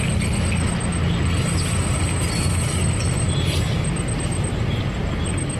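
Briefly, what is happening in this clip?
Steady low rumble of distant highway traffic, with a few faint ticks over it.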